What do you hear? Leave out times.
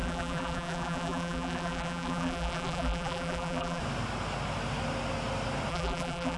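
Volvo tracked excavator's diesel engine running steadily under load as it works a demolition grab.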